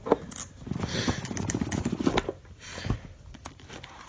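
Cardboard Apple Watch packaging being opened by hand: the lid slides off the box with a steady rustling and scraping of cardboard, followed by a few light taps and one sharp knock about two and a half seconds in.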